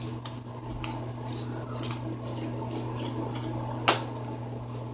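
Green slime being stretched and squeezed by hand, making faint wet squelches and small clicks, with one sharper pop about four seconds in.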